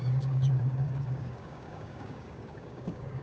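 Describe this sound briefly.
Boat motor running low and steady, swelling and easing off, under the wash of water along the hull.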